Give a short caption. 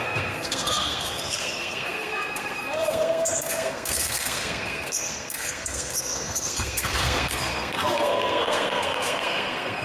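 A fencing bout in a large hall: footsteps and stamps thump on the wooden floor, and sharp clicks of blades meet through the exchanges. Voices and shouts come in several short bursts, echoing in the hall.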